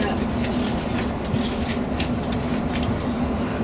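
Inside a coach cruising on a motorway: steady engine and road drone with a constant low hum, and a few short rattling clicks about halfway through.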